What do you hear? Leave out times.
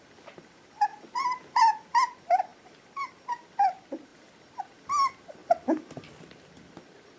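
Four-and-a-half-week-old Australian Labradoodle puppies whimpering.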